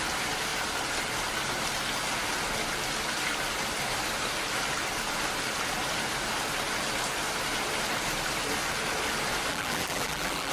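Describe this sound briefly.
Steady rain falling: an even, unbroken hiss of many drops, with no thunder or other events.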